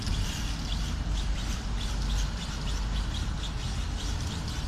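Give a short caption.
1/10-scale brushless electric RC car driving on concrete, its motor whining high and its tyres scrubbing, over a steady low rumble.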